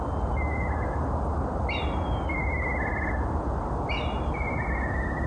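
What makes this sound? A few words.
songbird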